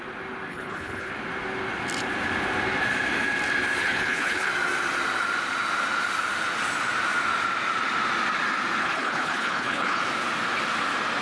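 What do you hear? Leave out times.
Freight train of container wagons passing close by on electrified main line track: steady rolling rumble of the wagons with a high wheel whine that slowly drops in pitch.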